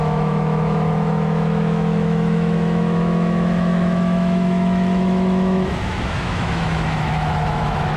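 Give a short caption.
In-car sound of a Toyota Yaris's 1.5-litre 1NZ-FE four-cylinder engine held at high revs on track, with a steady engine note that creeps up slowly.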